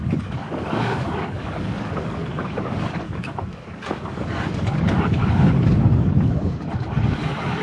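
Wind buffeting the microphone over the rush of sea water along a sailboat's hull under way, swelling about four and a half seconds in.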